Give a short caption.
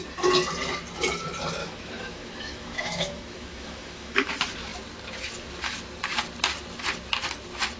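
Hydrogen peroxide poured from a bottle into a graduated cylinder, a gurgling trickle whose pitch rises as the cylinder fills.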